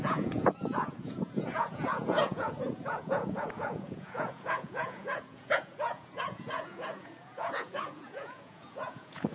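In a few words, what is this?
dog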